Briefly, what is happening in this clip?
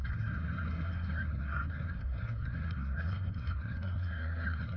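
Race car engine heard from inside the stripped cabin, revving up and down as the car is driven hard.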